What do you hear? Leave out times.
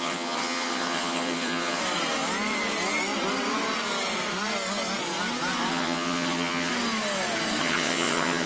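Several 1/5-scale radio-controlled race cars' small two-stroke petrol engines racing together, revving up and down as they lap the track. Many overlapping whines keep rising and falling as the cars accelerate out of corners and brake into them.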